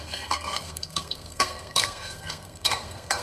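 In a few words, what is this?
stir frying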